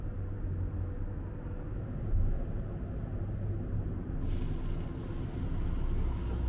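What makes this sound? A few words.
frying pan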